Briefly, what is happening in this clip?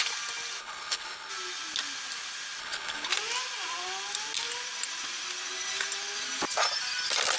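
Metal hand tools and parts clinking and knocking in scattered sharp clicks.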